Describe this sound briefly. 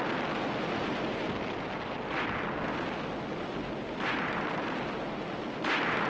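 Staged explosion effects in a TV comedy soundtrack.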